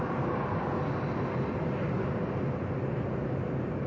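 Steady road and engine noise inside the cabin of a moving car: an even low rumble that holds level throughout.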